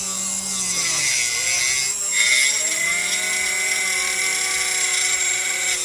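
Small motor driving the spinning cutting disc of a homemade miniature tractor tree cutter, a steady whine with a hiss. Its pitch drops about a second in, then climbs back and holds.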